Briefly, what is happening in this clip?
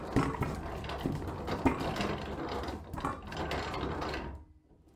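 Antique hand-cranked potato peeler being turned: potatoes rattle and scrape around inside its perforated metal drum, with clicking from the crank mechanism.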